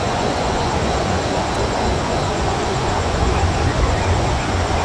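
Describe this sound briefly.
Steady rushing of the Bhadra River in flood, fast muddy water running high against the bridge.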